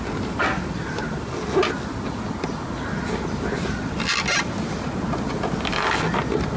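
Old rubber spray coating (Plastidip-type rubber film) being picked and peeled off a car emblem with the fingers: four or five short scratchy peeling and scraping sounds, the loudest about halfway through.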